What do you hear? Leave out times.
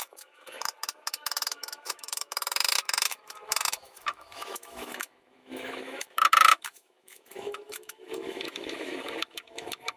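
Hand work fitting small metal hinges to a bamboo and wood coop door: irregular light clicks, clinks and scrapes of metal on wood.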